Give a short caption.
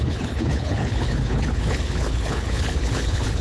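Rock crusher running under load.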